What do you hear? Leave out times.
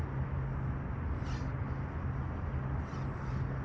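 Steady low rumble of distant road traffic.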